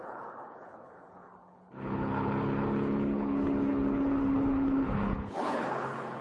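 Aston Martin DB11's 4.0-litre twin-turbocharged V8 driving by in three edited shots: first fading as the car pulls away, then, after a sudden cut about two seconds in, a loud steady engine note heard alongside the moving car, and after another cut a little past halfway, a close pass with tyre and road noise over a low engine drone.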